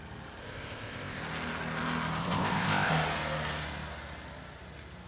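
A passing road vehicle: engine and tyre noise swell to a peak about two and a half seconds in, then fade away.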